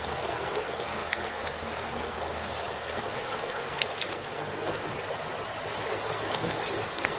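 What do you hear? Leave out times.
Shallow river flowing over rocks: a steady rushing and babbling of water, with a few brief clicks.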